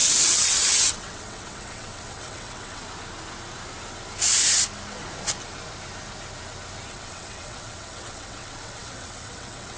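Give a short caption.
Two loud hisses of compressed air escaping at the tire valve as a tire inflator's hose chuck is worked on the valve stem.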